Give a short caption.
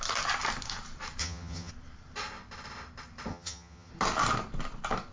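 Hockey-card boxes and packaging being handled: rustling and crinkling of wrappers and cardboard, with scattered clicks and knocks as boxes and cards are picked up and set down.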